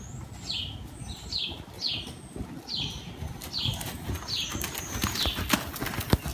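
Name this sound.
bird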